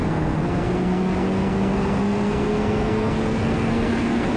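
Suzuki Hayabusa's inline-four engine pulling hard at highway speed, its note rising slowly and steadily, over heavy wind rush.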